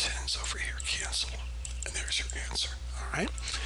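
A man whispering under his breath in a few short, soft hissy bursts, with one quick rising sound near the end, over a steady low electrical hum.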